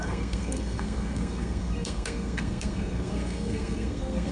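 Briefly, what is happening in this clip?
A metal spoon scraping thick custard mixture from a metal pot into a ceramic bowl, quietly, with a few sharp clicks of the spoon against the pot.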